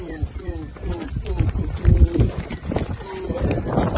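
A man calling to cattle in quick, short, falling calls, about three a second, while the cattle's hooves thud and scuff on the dirt of the corral.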